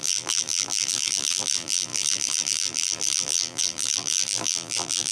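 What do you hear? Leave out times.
Java sparrow chicks giving begging calls while being hand-fed.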